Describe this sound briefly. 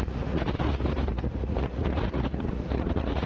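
Wind buffeting a microphone on the roof of a moving semi-truck cab, a steady rush mixed with the truck's road and engine noise.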